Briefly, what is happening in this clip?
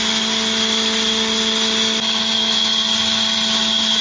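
Multipurpose woodworking machine running with its band saw and grooving cutter going at once: a steady motor hum under the hiss of cutting as the band saw blade works through a wooden beam.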